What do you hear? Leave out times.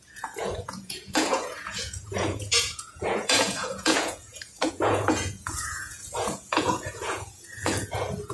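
Steel spoon clinking and scraping on a flat griddle pan as rice-flour rotti are turned over, a string of irregular clicks and short scrapes.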